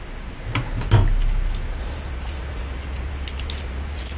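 Metal caliper and a steel linear bearing being handled: a knock about a second in, then light, sharp clicks as the caliper jaws are worked and closed on the bearing, the sharpest near the end. A faint steady low hum runs underneath.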